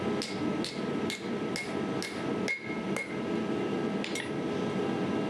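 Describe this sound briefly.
Hand hammer striking hot pattern-welded steel on an anvil.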